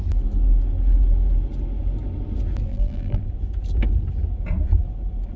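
Car driving, heard from inside the cabin: a steady low rumble from the engine and tyres, with scattered sharp ticks.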